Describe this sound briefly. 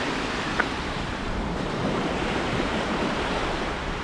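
Sea surf breaking and washing up the beach in slow surges.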